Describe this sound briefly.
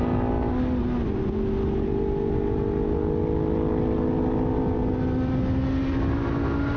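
Motorcycle engine pulling hard through the revs, its pitch climbing under acceleration and dropping sharply at gear changes several times, over steady wind rush.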